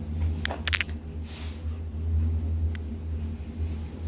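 Steady low rumble inside a moving Disney Skyliner gondola cabin, with a few sharp clicks a little under a second in and another near three seconds.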